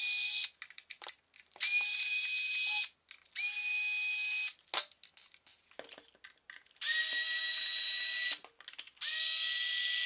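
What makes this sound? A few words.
electric screwdriver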